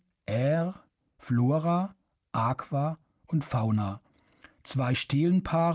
bei sorge - ring der erinnerung
Produktion: Deutschlandradio Kultur/Norddeutscher Rundfunk 2009
8 August 2009